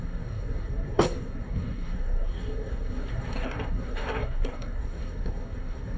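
Hand scraping and picking loose concrete chips and dust out of a freshly drilled hole in a concrete block wall: small gritty scrapes and clicks, with one sharp click about a second in, over a low steady rumble. The hammer drill is not running.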